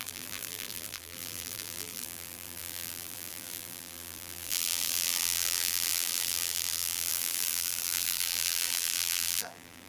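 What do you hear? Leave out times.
Karaage (Japanese fried chicken) sizzling in hot oil during its first fry, over a steady low hum.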